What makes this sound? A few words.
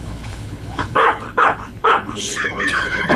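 human voice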